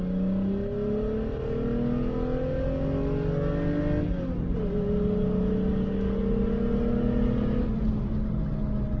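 Volkswagen Golf 3's naturally aspirated VR6 engine under hard acceleration, heard from inside the cabin. The revs climb steadily, drop at an upshift about four seconds in, then climb more slowly in the next gear until the driver eases off about seven and a half seconds in.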